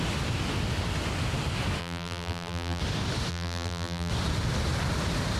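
Steady rushing of ocean waves and wind, a sea ambience laid over the rendered ocean, growing a little louder toward the end.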